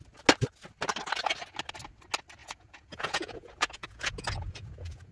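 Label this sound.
ratchet spanner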